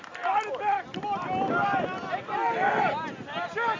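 Several voices shouting and calling out over one another, from players and people on the sideline of a lacrosse game.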